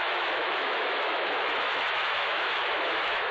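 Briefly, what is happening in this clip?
Airflow rushing over the onboard camera's microphone on a radio-controlled glider in flight.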